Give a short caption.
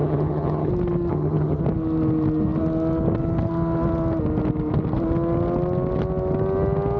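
Yamaha R6 sport bike's inline-four engine running at high revs on track, its pitch climbing under throttle and falling off again as it goes through corners.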